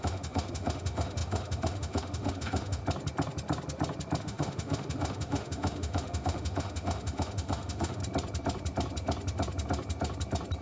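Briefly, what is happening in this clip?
Small single-cylinder model oscillating engine running on compressed air at a steady speed, its exhaust puffing in a rapid, even rhythm.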